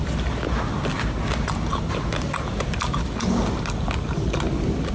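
Eating sounds from a person chewing and picking apart fried catfish with rice by hand: a scattering of short, sharp clicks and crunches, thickest around the middle, over a steady low background hum.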